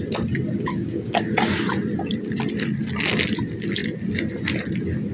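Dog mouthing and licking at the wire kennel panel close to the microphone, giving scattered small sharp clicks and smacks over a steady low hum.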